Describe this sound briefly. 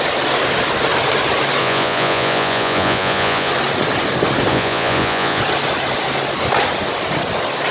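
Heavy rain falling steadily on an orange orchard, an even hiss and patter, with a few short sharp knocks standing out above it.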